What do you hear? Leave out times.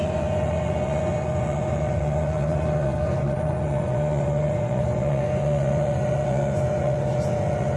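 Solaris Urbino 12 CNG city bus under way, heard from the passenger cabin: its Iveco Cursor 8 gas engine runs with a steady low note.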